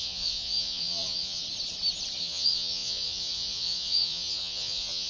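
Dozens of turkey poults crowded together, peeping continuously in a dense chorus of overlapping high, short cheeps.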